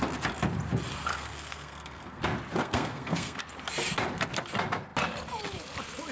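Mountain bike wheels rolling along wooden planks propped on old washing machines and fridges, with a series of sharp knocks and clunks as the tyres hit and shift the boards and appliance casings.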